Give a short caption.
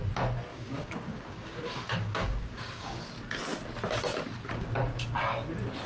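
Scattered light clicks and knocks of chopsticks against a bowl as a whole boiled chicken is pulled apart, with some soft tearing and handling noise.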